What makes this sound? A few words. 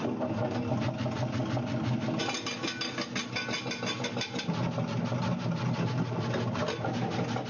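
machine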